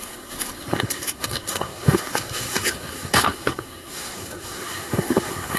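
Light handling noises: a few scattered taps and knocks as plastic blower motor units with squirrel-cage fan wheels are moved and set down on a rubber car floor mat, the loudest knock about halfway through.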